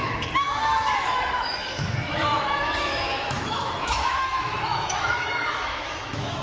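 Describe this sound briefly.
Volleyball rally in a gymnasium.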